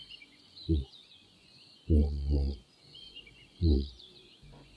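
Giraffe giving short, low hum-like calls: one about a second in, a longer doubled one about two seconds in, and another near four seconds. Birds chirp continuously in the background.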